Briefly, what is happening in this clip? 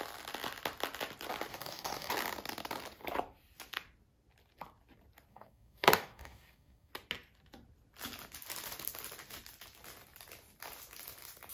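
Crinkling and rustling of thin plastic food packaging being handled and opened, in stretches with short pauses.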